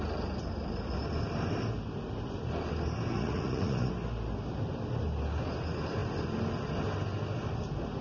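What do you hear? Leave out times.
City bus engine running steadily under cabin and road noise, heard from the driver's position on a wet street.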